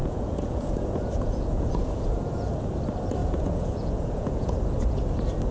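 Steady low wind rumble on the microphone, with faint, irregular taps of a tennis ball being bounced on a hard court before a serve.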